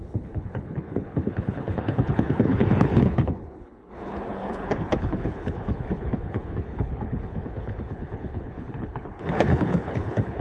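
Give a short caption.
Porsche Panamera driving on a test track: steady tyre and road noise shot through with rapid clatter and knocks.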